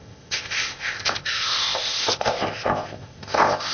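A hardcover picture book's page being turned by hand: paper rustling and sliding, with a few crisp crackles, and a louder swish near the end.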